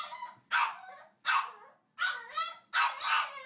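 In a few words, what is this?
dog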